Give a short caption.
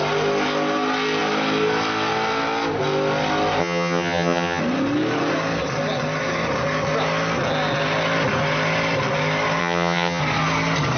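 Chevrolet Silverado pickup's engine revved hard and held high during a smoky burnout, the rear tyres spinning and squealing on the pavement.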